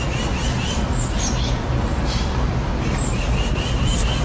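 Small birds chirping faintly in the background: two quick runs of short high notes, one at the start and one about three seconds in, over a low steady rumble.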